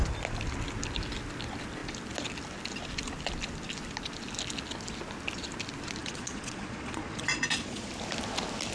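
Scattered sharp clicks and taps, a few seconds apart, with a quick rattle of clicks just before seven and a half seconds in.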